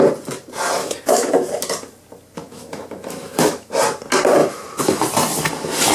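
Cardboard product box being handled: a string of knocks and scrapes as it is turned over and set down on a table, then a rustling slide near the end as its lid is opened.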